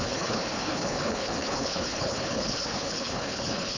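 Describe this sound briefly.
Motorcycle engine running hard with rushing wind noise, heard from on board the moving bike.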